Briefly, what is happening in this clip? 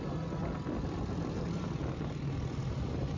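Quad bike (ATV) engine running steadily at riding speed, heard from on board, its pitch shifting a little with the throttle.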